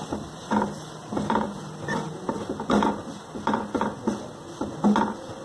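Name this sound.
spatula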